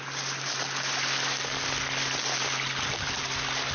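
Spring water running over rocks in a small creek bed, a steady rush with no break.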